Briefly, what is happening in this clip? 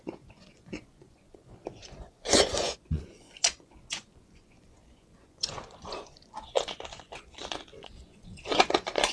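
Close-up eating sounds: biting and chewing soft beef tendon and meat off a beef shank bone, with irregular wet mouth clicks and smacks and a few louder bursts.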